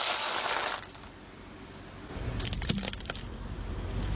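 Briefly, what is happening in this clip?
Plastic toys cracking and breaking under a car tyre: runs of sharp cracks and crunches, in several separate bursts.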